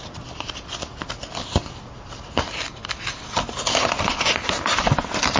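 Crinkling and rustling of a plastic wrapper and a paper instruction leaflet as the leaflet is pulled out and unfolded. There are sparse crackles and a sharp click about one and a half seconds in, and the crinkling grows busier in the second half.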